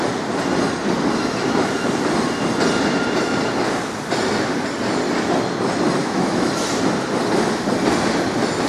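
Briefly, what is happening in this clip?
A train running past on the rails: a steady, loud rolling rumble of wheels on track, with faint thin high tones from the wheels.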